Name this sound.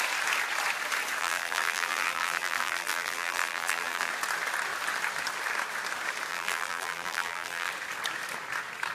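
audience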